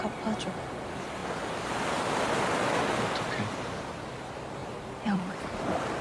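Ocean waves washing onto a beach. The surf swells to a peak about halfway through and then ebbs.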